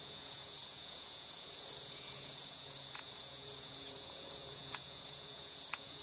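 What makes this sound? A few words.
cricket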